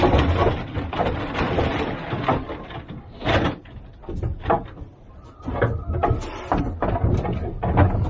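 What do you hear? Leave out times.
Goats jostling in a wooden pen: repeated knocks and scrapes of hooves against the boards, amid stretches of rustling and shuffling.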